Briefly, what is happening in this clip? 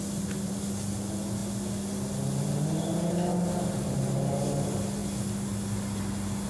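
Steady hiss from overcharged D-cell batteries venting as they heat, over a steady low mains hum.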